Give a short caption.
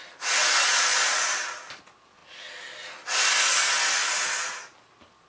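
Breaths blown by mouth into the valve of a large plastic beach ball, inflating it.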